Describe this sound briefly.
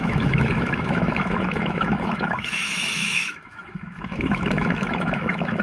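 Scuba diver breathing through a regulator.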